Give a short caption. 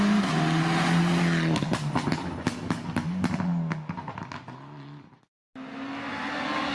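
Rally car engine at full throttle, its pitch climbing and dropping with each gear change as it comes past.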